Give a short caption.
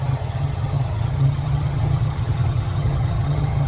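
Diesel engines of a JR Shikoku 2000 series railcar running as the train pulls away: a steady low rumble.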